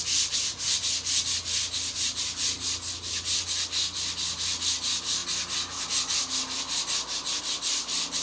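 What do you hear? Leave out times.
Sandpaper rubbed by hand over a long, rounded workpiece in quick, rhythmic back-and-forth strokes, with a few short pauses.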